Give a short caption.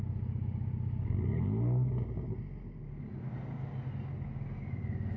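Ford F-150 3.5L EcoBoost twin-turbo V6 heard at the exhaust tip of a custom 3-inch exhaust with a VR racing one-chamber muffler in place of the stock resonator and muffler.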